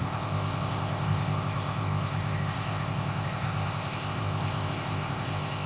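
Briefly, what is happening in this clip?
Krone Big X 770 self-propelled forage harvester running under load while chopping standing maize.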